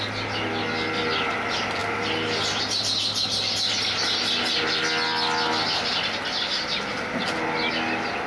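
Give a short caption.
House sparrows splashing and fluttering their wings as they bathe in a shallow dish of water.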